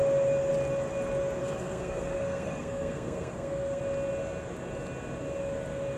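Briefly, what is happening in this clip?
JR 485-series 'Hana' electric multiple unit moving slowly past and away along the platform, with a steady hum over a low running rumble.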